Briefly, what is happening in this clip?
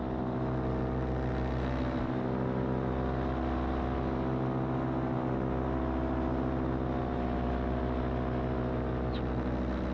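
Parajet Maverick paramotor's Vittorazi Atom 80 single-cylinder two-stroke engine and propeller running steadily in flight, its pitch shifting slightly now and then.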